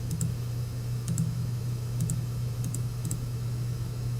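Clicking at a computer: a short double click, press and release, about once a second, over a low steady hum.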